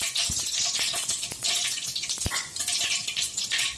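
Mustard and cumin seeds sizzling and crackling in hot oil as a tempering, with a few sharper pops among the steady crackle.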